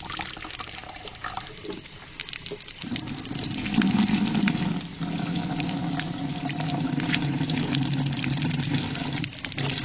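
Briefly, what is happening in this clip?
Shower running: a steady hiss of water spraying and splashing.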